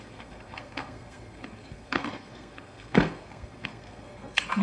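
A person chewing a mouthful of crushed ice: a series of short crunches, roughly one every half second to a second, the loudest a little past three seconds in.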